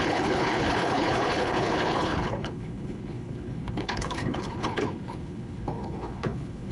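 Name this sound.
sewing machine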